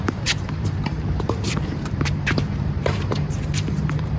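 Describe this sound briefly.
Tennis racket hits and ball bounces on an outdoor hard court.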